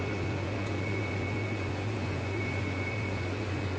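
Steady machine hum of running kitchen equipment, a constant low drone with a thin high whine held over it.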